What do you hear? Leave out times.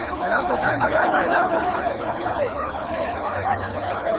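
A crowd of men all talking at once, a constant babble of overlapping voices with no single speaker standing out.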